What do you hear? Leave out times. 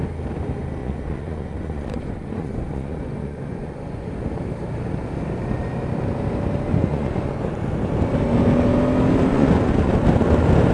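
Honda Deauville NT650V's V-twin engine running under way, its pitch rising and falling with the throttle, under a steady rush of wind noise on the camera microphone.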